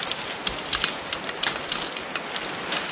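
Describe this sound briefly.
Machete cutting through bamboo stems and brush, with dry fallen bamboo leaves and twigs crunching and snapping underfoot.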